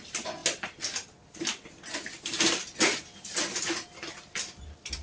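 Metal dog food bowls rattling and clinking on a small wheeled cart as it is pulled over the doorway and rough ground, with irregular clanks and knocks, the loudest about three seconds in.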